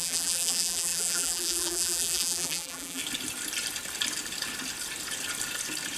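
Tap water rushing steadily through a faucet-mounted water aspirator, which is turned on to draw excess water out of the gas-collection bowl. The hiss eases a little about three seconds in.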